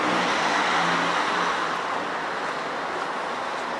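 A car passing on the street, its sound swelling about a second in and then fading into steady outdoor background noise.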